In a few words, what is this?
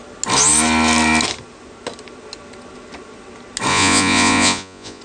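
desoldering pump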